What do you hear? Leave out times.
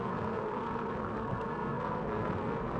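Steady loud rush of wind and road noise picked up by a camera mounted on a moving road bicycle.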